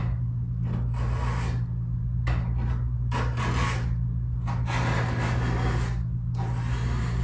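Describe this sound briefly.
Palette knife scraping and rubbing oil paint across paper on a wooden board, in a run of short, uneven strokes.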